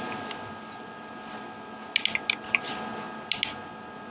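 Computer mouse clicking: two quick pairs of sharp clicks, one about two seconds in and another about a second and a half later, with a few fainter ticks around them.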